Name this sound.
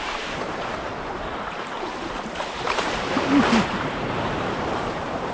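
waves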